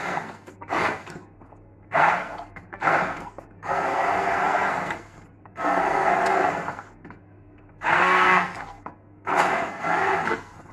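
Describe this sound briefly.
Kitchen blender pulsed on and off over and over, puréeing a soft cooked-down tomato and onion sauce.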